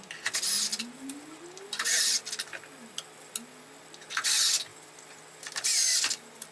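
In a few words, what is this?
cordless drill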